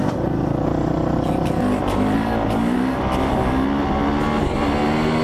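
Honda CRF450R's four-stroke single-cylinder engine running under the rider, its pitch holding steady at first, then climbing and dropping back in steps several times from about two seconds in as the bike accelerates.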